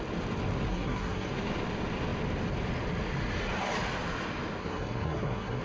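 Steady road and engine noise heard inside a moving car, with two short louder rushes of noise, one about three and a half seconds in and one near the end.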